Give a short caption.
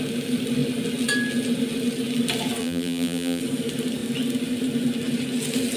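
Metal kitchen tongs clinking several times against a steel pot and foil while roasted tomatoes are picked up and dropped into the pot.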